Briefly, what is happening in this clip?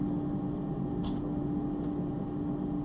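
Steady cabin drone of an Airbus A310-325 taxiing, its twin jet engines at low taxi power, heard from inside the cabin: a constant rumble with a steady hum tone. A few faint clicks are heard at moments.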